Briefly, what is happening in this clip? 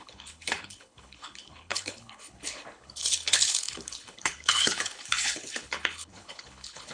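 Metal chopsticks and spoon clinking against stainless steel bowls and a metal serving tray while eating, with chewing between the clinks.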